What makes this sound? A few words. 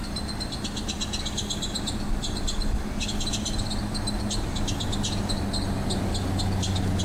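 animal chorus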